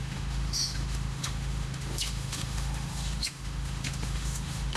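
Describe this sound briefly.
A troop of macaques feeding on banana chunks: scattered sharp clicks and smacks of handling and chewing, with a few brief squeaky monkey calls, over a steady low hum.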